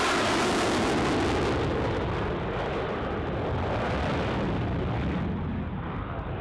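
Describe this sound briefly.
Loud jet noise of an F-16 fighter's single turbofan engine at display power as it passes.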